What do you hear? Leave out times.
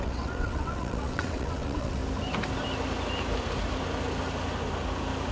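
Outdoor roadside ambience.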